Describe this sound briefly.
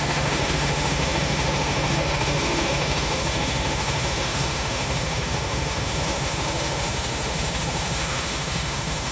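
Homemade engine-driven bandsaw mill running steadily while its blade saws through a large acacia log.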